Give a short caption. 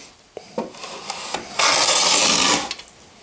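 Stanley No. 78 rabbet plane cutting a cross-grain rabbet in a softwood board, its spur cutter scoring the fibres ahead of the blade.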